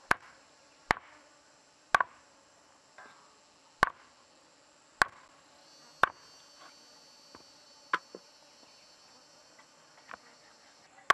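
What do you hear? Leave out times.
Machete chopping a raw chicken into pieces on a wooden board: about seventeen sharp chops at an uneven pace, the last few lighter. Insects drone steadily behind.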